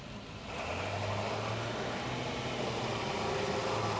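An engine running: a steady low hum with a broad hiss over it, which comes in about half a second in and grows steadily louder.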